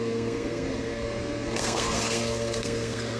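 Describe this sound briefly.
Steady low drone of a distant motor.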